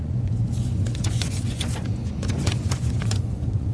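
Paper tissue crinkling and rustling close to the podium microphones, a flurry of short crackles for a couple of seconds, over a steady low hum.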